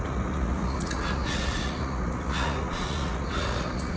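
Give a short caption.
A man eating stir-fried hand-torn cabbage from a pan: chewing and breathing hard through the nose, with a few short clicks of a spoon against the pan.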